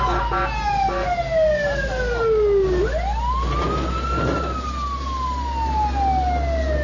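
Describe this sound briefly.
Fire engine siren wailing, heard from inside the cab.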